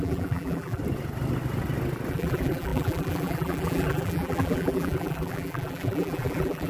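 Small motorcycle engine running steadily while riding, a low even drone under the rush of travel.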